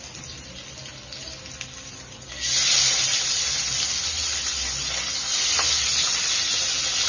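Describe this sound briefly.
Fish sizzling as it fries in hot oil in a wok.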